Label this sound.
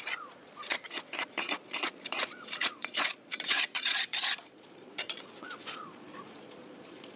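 spade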